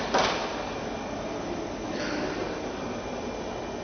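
A sharp knock about a third of a second in, then a softer scrape around two seconds in, as a metal leading-edge wing rib is handled and fitted against the spar, over steady workshop background noise.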